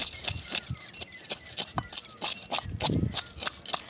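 A large knife blade scraping scales off a rohu fish against a concrete floor: quick, irregular scrapes and clicks, several a second.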